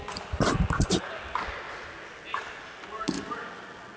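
Dodgeballs bouncing on and striking the hardwood gym floor: a quick cluster of sharp hits around a second in and another a little past three seconds, ringing in a large hall.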